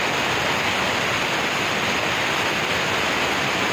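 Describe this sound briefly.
CNC router's 6 kW, 18,000 RPM spindle milling through a white-faced board: a loud steady rushing of the bit cutting, with a thin high whine over it.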